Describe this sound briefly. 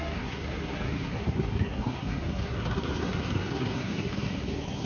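Road traffic: car and motorcycle engines running as vehicles move past at close range, a steady low rumble with faint voices mixed in.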